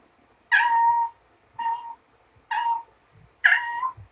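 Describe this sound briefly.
Mother cat meowing repeatedly while she carries a small toy ball around.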